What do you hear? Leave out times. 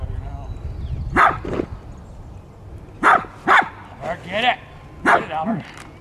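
Small dog barking sharply at intervals, about nine barks, several coming in quick pairs.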